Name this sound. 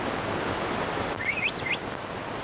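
ambience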